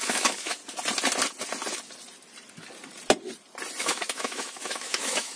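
Plastic packaging crinkling and rustling as it is handled and pulled open by hand, with one sharp click about three seconds in.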